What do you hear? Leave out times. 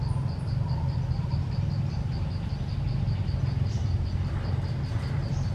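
An insect, cricket or cicada type, trilling steadily in an even, rapidly pulsing high tone over a low steady hum, with a few faint short bird chirps.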